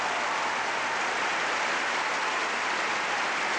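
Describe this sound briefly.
Large theatre audience applauding steadily.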